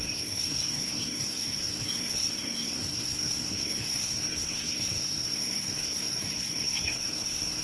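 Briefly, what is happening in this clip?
Outdoor bush ambience: a steady high-pitched insect drone over a constant hiss.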